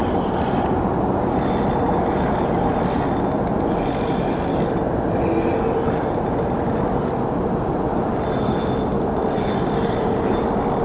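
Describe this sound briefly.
Spinning reel being cranked while a smallmouth bass is fought in, its gears and clicks rattling in repeated short runs over a steady low rush.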